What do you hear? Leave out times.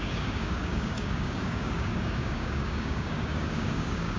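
Steady low rumble of road traffic from passing cars.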